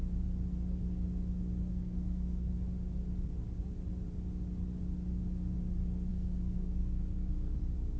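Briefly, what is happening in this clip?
Aerobatic airplane's piston engine and propeller droning steadily, heard from inside the cockpit with rushing air noise.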